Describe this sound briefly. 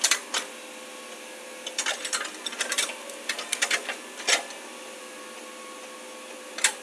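Hitachi hydraulic excavator running while it digs and swings wet soil: a steady engine and hydraulic whine.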